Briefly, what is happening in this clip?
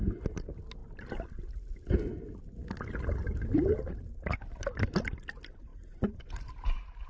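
Water gurgling and sloshing around a camera moving underwater and at the surface, with irregular knocks and splashes.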